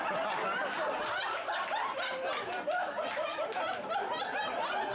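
Audience laughing: many overlapping laughs and chuckles, loud and unbroken.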